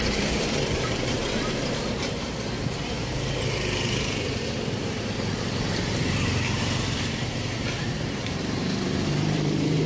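A motor vehicle engine running steadily, with a low hum that grows louder about nine and a half seconds in.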